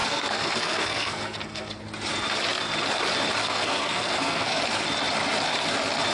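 Model mine haulage running, its small coal-laden tubs rattling along miniature rails with a steady mechanical clatter and metallic jingling. The clatter drops away briefly about a second in.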